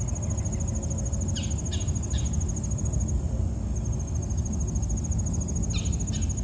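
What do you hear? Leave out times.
Field insects trilling: one high, continuous trill that drops out briefly a few times, over a low rumble, with a few faint short chirps.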